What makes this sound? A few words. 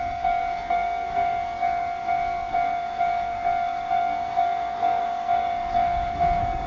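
crossing bell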